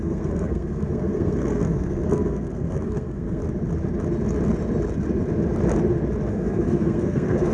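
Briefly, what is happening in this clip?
Steady wind rush over the microphone with the hum of a track bicycle's tyres and chain at race speed.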